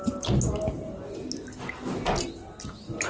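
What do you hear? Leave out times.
Silicone spatula stirring a melted beeswax-and-oil lip balm mixture in a stainless steel pot: faint, irregular clicks and scrapes against the metal with soft wet squishing of the liquid.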